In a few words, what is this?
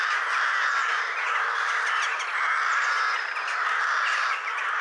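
crow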